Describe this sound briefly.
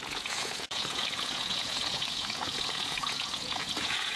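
Katla fish steaks frying in hot oil in a large aluminium kadai.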